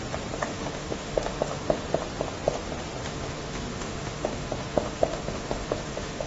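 Highlighter tip dabbed repeatedly into clear slime, making faint, soft sticky ticks about three a second, with a pause of about a second and a half midway.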